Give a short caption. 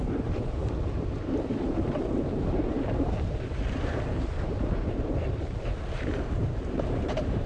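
Wind buffeting the microphone of a camera carried by a skier moving downhill, a steady loud rumble mixed with the hiss of skis sliding on snow.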